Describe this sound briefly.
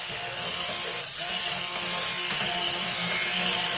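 Electric stick blender running on high with its head submerged in raw soap batter of oils and lye, a steady motor whir with a churning wash of liquid as it is moved through the mix.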